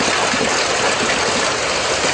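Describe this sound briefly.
Steady rush of running water.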